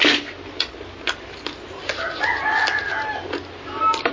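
Close mouth sounds of eating by hand: chewing, lip smacks and sharp clicks, loudest just at the start. A rooster crows in the background, a single drawn-out call about one and a half seconds in, with a few short clucks later.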